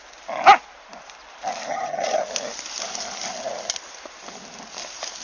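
A dog worrying a discarded mattress: one sharp bark about half a second in, the loudest sound, then rough dog noises and the rustle and scrape of the mattress cover as it tugs at it.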